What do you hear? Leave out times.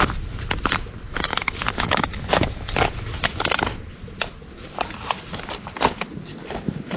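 Plastic food pouch being handled and torn open by hand.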